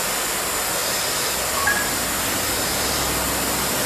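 Propane torch flame burning with a steady hiss as it heats the cast iron exhaust manifold, with a low hum joining it about one and a half seconds in.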